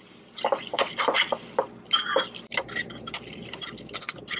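Metal spoon stirring oats and almond milk in a ceramic bowl: irregular clinks and scrapes of the spoon against the bowl with a wet, mushy sound of the mixture.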